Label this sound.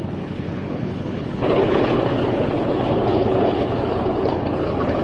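armored vehicle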